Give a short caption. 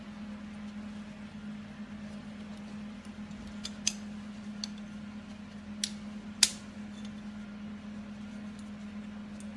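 A handful of sharp metal clicks as steel steering linkage parts are handled and fitted together by hand.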